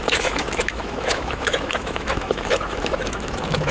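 Close-up wet chewing and lip-smacking of someone eating steamed momos (dumplings), heard as a string of irregular soft clicks.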